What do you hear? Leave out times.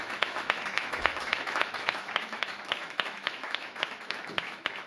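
Audience applauding.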